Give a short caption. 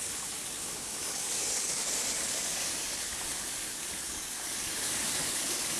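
Sea waves breaking and washing in over a beach of rounded stones.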